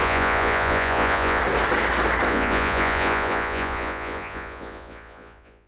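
A small audience applauding, the clapping fading out near the end.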